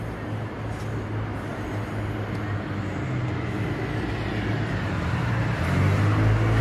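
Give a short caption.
Street traffic: a motor vehicle's engine running close by.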